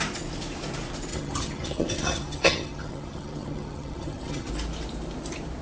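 Metal forks clinking and scraping against dinner plates as two people eat, a handful of scattered light clicks, the sharpest about two seconds in.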